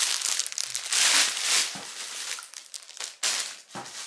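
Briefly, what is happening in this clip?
Clear plastic garment bags crinkling and rustling in irregular bursts as plastic-wrapped clothes are lifted out of a cardboard box and handled.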